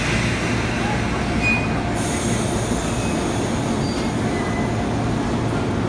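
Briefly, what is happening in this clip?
JR 185 series electric train coming slowly into a station platform: a steady running noise from its wheels and motors, with a couple of faint, short, high squeaks from the wheels.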